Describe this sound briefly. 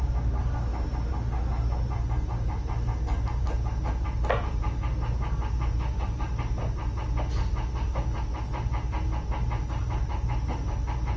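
Small electric motor slowly winding a string in faint, steady pulses over a low, steady hum. A few light clicks sound.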